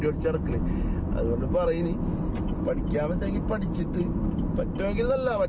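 A person's voice over the steady road and engine rumble of a car cruising on a highway, heard from inside the cabin. Near the end the voice holds a wavering note.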